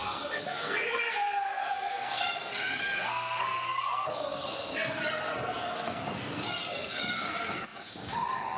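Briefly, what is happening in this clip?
Live high school basketball game sound echoing in a gym: sneakers squeaking on the hardwood, the ball bouncing, and players and spectators calling out.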